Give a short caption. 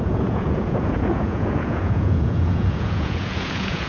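A thunderstorm: a low rolling rumble of thunder over steady rain.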